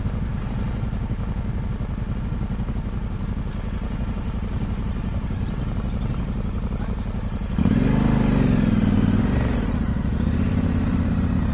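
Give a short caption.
Adventure motorcycle engine at low speed over rough ground, the throttle rising and falling.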